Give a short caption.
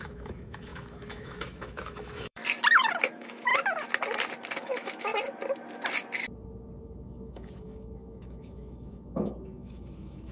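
Cardboard product boxes handled and set down on a stone countertop: scattered taps and knocks.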